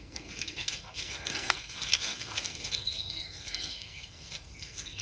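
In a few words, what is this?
rustling vegetation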